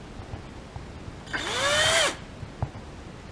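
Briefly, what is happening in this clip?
Cordless drill boring a hole through a thin wooden dowel.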